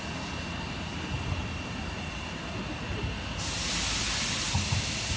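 Steam locomotive in a depot yard: a loud steam hiss starts suddenly about three and a half seconds in and holds steady, over a low rumble, with a thin steady high tone throughout.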